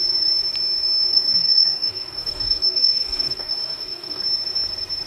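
Atari cassette data recording playing back on a tape deck, heard faintly through headphones: one steady high-pitched tone, the tape's lead-in carrier tone before the data, with a few faint ticks.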